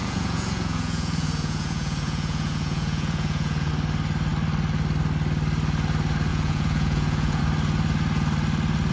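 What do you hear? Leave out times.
Woodland Mills HM130MAX portable bandsaw mill, its engine running under load as the band blade cuts through an ash log.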